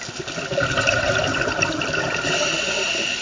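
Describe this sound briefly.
Scuba regulator breathing.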